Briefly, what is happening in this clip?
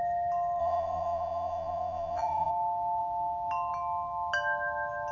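Small chime bells ringing.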